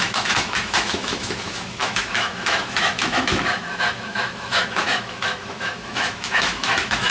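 Cocker spaniel panting in quick, uneven breaths, several a second, in spells with short pauses.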